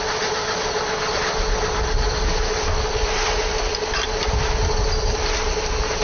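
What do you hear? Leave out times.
A steady hum throughout, with low gusts of wind on the microphone swelling now and then and faint distant voices.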